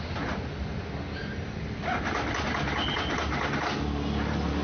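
Benelli Cafe Racer 1130 being started: a fast run of mechanical clicks, about five or six a second, for roughly two seconds in the middle, over a steady low hum, without the engine catching.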